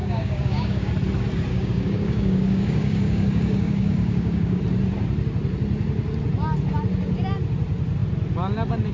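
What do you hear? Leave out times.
Motorcycle engine running steadily while riding along a street.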